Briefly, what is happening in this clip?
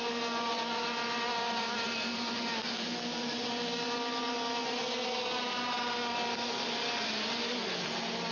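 IAME X30 125cc two-stroke racing kart engines running on the circuit, a steady engine note whose pitch drifts gently up and down as the karts lap.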